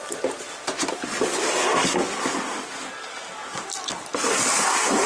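A clear plastic tub knocked and clicked as it is handled, then scraping as it slides into a shelf of a plastic rack about four seconds in.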